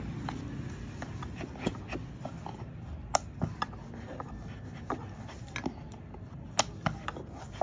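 Rolling pin rolling out a small ball of gujiya dough into a round, with a low rubbing sound and irregular light clicks and knocks, two of them sharper, about three and a half and seven seconds in.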